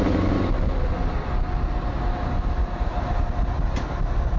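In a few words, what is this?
truck engine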